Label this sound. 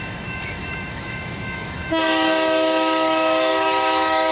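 train horn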